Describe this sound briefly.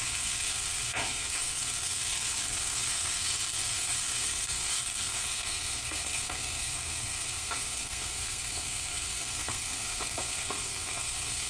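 Clams, pork and vegetables sizzling in a frying pan, with a spatula scraping and clicking against the pan as they are stirred.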